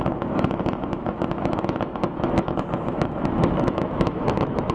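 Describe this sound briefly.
Aerial fireworks display going off without pause: a dense run of booms and crackling pops, many in quick succession.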